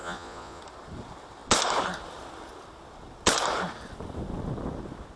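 Two shotgun shots about two seconds apart, each sharp and loud and trailing off briefly.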